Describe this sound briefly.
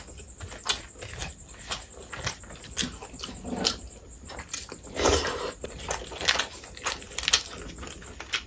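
Close-miked eating sounds of a person chewing rice and curry eaten by hand: irregular wet smacks, lip clicks and chewing.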